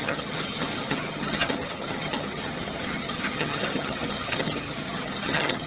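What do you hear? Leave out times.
Miniature 7¼-inch gauge steam locomotive running steadily along the track, heard from its own footplate, with its exhaust and wheels on the rails making a continuous rough noise.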